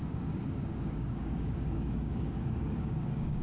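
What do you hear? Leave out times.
Cabin noise of a moving LiAZ 5292.67 city bus with a YaMZ-53624-40 engine: steady low engine and road rumble, broken by a handful of short sharp rattles or clicks.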